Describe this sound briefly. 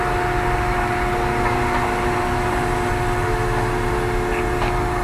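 Steady mechanical hum with a constant whine in it, like a running motor or engine, unchanging in level throughout.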